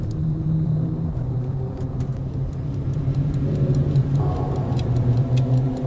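A pocket watch ticking fast and evenly over a loud, low, steady hum.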